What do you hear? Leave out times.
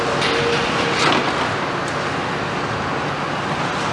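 Diesel engines of several tracked demolition excavators running steadily, with a few short sharp knocks from the work.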